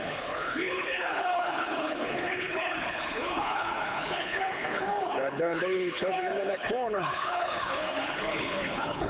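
A small crowd yelling and shouting in an echoing hall, voices overlapping throughout, with two sharp knocks about five and a half and six and a half seconds in.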